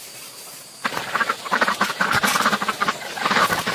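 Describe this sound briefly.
A large knife cutting a banana stem.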